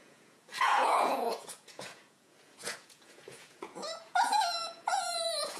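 Boston terrier barking to be given a toy: one loud bark about half a second in, then two drawn-out, whining barks near the end, each sinking slightly in pitch.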